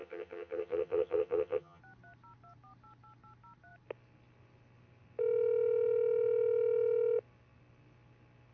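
Telephone call being placed: a click, then ten quick touch-tone keypad beeps as a number is dialled, followed by a fainter run of keypad tones. After a second click the line gives one two-second ringback tone, the ringing the caller hears while the other phone rings, then falls quiet over a faint low hum.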